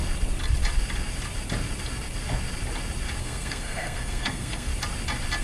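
Light, irregular metallic clicks and taps of an ultralight's aluminium tube strut and its fastener being fitted together by hand.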